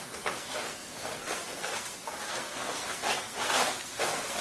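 Crinkling and rustling of a Tyvek respirator hood as it is pulled on and adjusted by hand: irregular short swishes, with a longer stretch of rustling about three seconds in.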